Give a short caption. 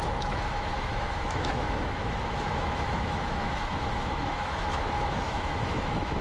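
Steady rush of wind and road noise from a racing bicycle ridden at speed, with a thin steady whine running through it.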